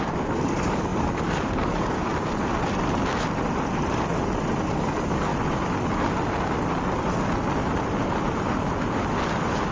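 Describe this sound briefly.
Steady rush of wind on the microphone, mixed with the motorcycle's road and engine noise as it rides along at speed.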